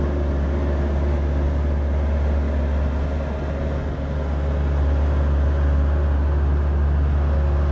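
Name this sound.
diesel engine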